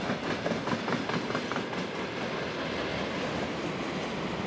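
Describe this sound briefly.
2TE116 twin-section diesel locomotive passing under power.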